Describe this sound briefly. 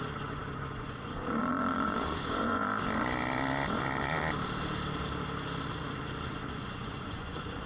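Off-road dirt bike engine running on a trail ride, with the throttle blipped in several short bursts of revving.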